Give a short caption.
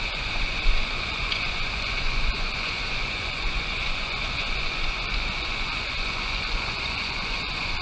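Shallow mountain stream rushing over rocks and a small cascade: a steady hiss of running water.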